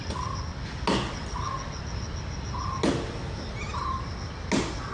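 Axe chopping wood: three sharp strikes, one about every second and a half to two seconds, each with a short ringing tail, and faint short chirps between them.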